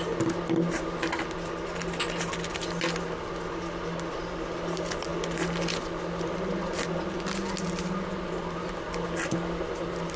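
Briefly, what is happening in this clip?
Paper cut-outs being handled on a tabletop: scattered light taps and rustles.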